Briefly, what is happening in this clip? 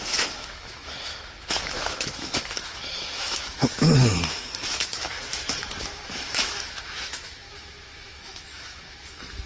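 Rustling and crackling of dry leaves and brush underfoot, with scattered clicks.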